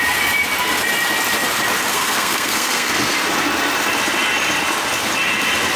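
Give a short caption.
Several toy electric trains running on metal track: a steady running noise of wheels on the rails, with faint high-pitched squeals.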